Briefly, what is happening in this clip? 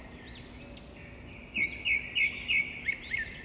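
Songbird chirping and twittering without a break.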